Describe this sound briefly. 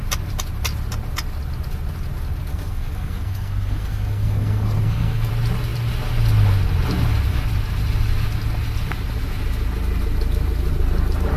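City bus driving through a flooded street.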